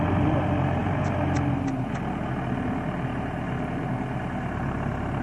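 Case JX95 tractor's diesel engine idling steadily, hitched to a loaded manure trailer; its low hum eases slightly about two seconds in.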